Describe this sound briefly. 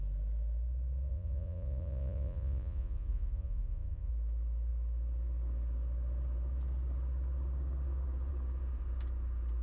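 Stock exhaust of a 2021 Subaru WRX STI with a turbocharged 2.5-litre boxer flat-four, idling with a steady, deep rumble from the quad tips.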